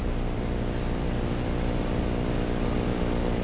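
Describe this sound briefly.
Engine running at a steady speed, a low even drone, from the equipment that pumps asphalt tack coat through hoses to a hand spray wand.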